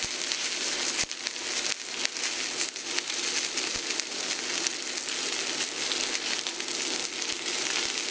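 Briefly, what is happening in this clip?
Dry-aged ribeye steak searing in hot fat in a skillet: a steady sizzle with constant small crackles and pops.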